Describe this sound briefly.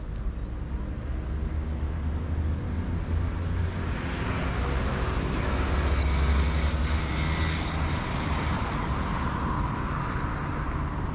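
Road traffic: a motor vehicle passing on the road.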